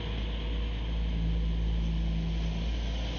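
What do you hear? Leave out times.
Class 172/0 Turbostar diesel multiple unit pulling away from the platform. Its diesel engines grow louder and their note climbs in steps as the train picks up speed.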